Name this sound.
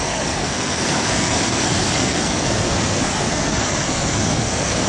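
ocean waves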